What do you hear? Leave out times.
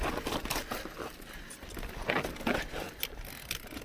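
Electric mountain bike riding over a rocky technical trail: tyres crunching and scraping on rock, with frequent knocks and rattles from the bike, over a constant low rumble of wind on the action camera's microphone.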